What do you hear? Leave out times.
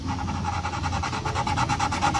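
Pencil scratching on paper in quick repeated hatching strokes, with a few short pauses.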